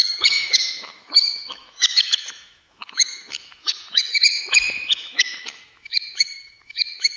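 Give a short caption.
Mouse squeaking: quick runs of short, high-pitched squeaks, one after another with brief pauses between.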